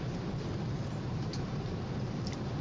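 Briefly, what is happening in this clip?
Steady low drone of a jet airliner's cabin in flight, the even hum of engine and air noise.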